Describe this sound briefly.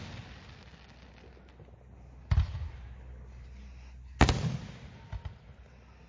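Aerial fireworks shells bursting.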